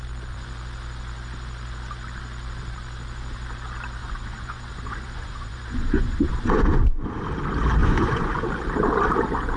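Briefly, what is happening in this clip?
Water churning and bubbles fizzing, heard underwater through a GoPro's waterproof housing.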